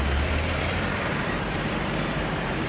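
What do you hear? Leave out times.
City road traffic: a double-decker bus passes close.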